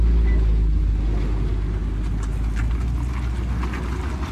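Steady low engine rumble from a vehicle running, mixed with wind on the microphone. Scattered light crunching clicks come in about halfway through.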